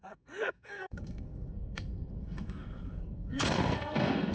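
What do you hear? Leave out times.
A run of about eight quacks.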